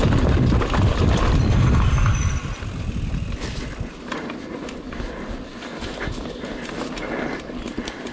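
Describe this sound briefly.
Mountain bike (a Rockrider AM 100S) being ridden over rough ground: tyre noise and the bike rattling, with many small knocks.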